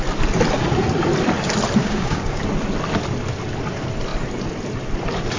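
Boat under way at sea: a loud, steady rush of engine, water and wind buffeting the microphone.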